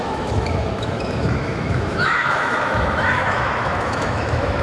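Badminton rally in a large sports hall: sharp racket hits on the shuttlecock and players' shoes squeaking on the court, over the steady noise of the busy hall. The loudest part is a squeak lasting about a second near the middle.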